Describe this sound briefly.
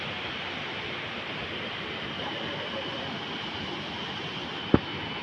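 A steady outdoor hiss, strongest in the upper range, with a few faint short sounds over it.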